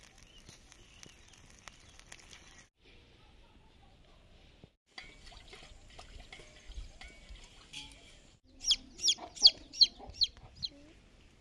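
A chicken clucking: a quick run of about seven sharp, high clucks over two seconds, starting about eight and a half seconds in.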